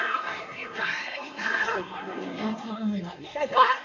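Several adults talking over one another and laughing, with overlapping voices and no clear words.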